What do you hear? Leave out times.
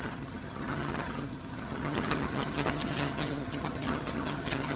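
Cat 307SSR excavator digging a hillside: its diesel engine runs steadily, with a constant gritty hiss and many scattered clicks and knocks over it.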